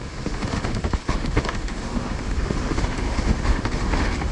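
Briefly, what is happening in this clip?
Mountain bike riding over a root-covered trail.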